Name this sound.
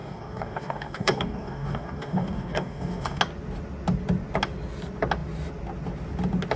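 hands handling tape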